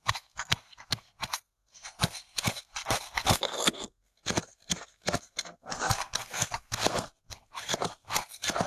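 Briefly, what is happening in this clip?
Polystyrene foam crunching and scratching as bamboo sticks and cotton are poked and scraped in a hole in the foam block. It comes in quick, irregular strokes with a few short pauses.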